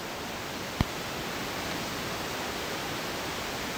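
Steady, even hiss of background room noise, with a single sharp click about a second in.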